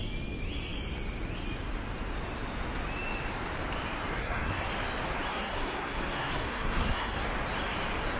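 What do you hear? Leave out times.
Tropical rainforest ambience: a steady high-pitched insect drone.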